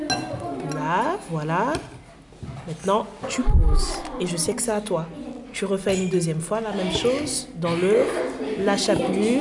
Rue de Wattwiller, Strasbourg, France - kitchen lessons at primary school Ampère
Kitchen lesson in primary school Ampère.
6 April 2018